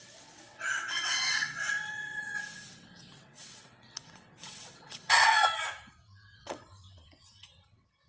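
Rooster crowing: a long crow starting about half a second in and lasting about two seconds, then a louder, shorter call a little past halfway.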